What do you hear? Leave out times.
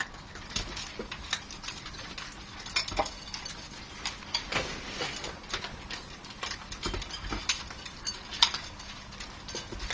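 A group of cats eating from metal bowls: many small irregular clicks, crunches and clinks of teeth and food against the steel.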